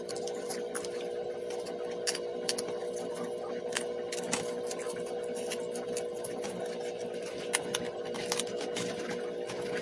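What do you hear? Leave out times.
Paperboard 3D puzzle pieces being handled and slotted together.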